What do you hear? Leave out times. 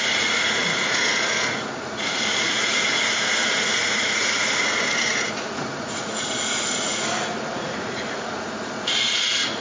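Woodturning tool working wood on a spinning lathe.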